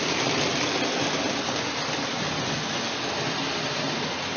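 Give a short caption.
Hornby Dublo three-rail model train running round the layout: the locomotive's motor and the wagons' wheels on the metal track make a steady whirring noise.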